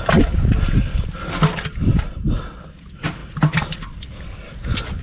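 Water splashing and dripping, with irregular knocks against the small boat, as a fishing net is hauled up out of the water.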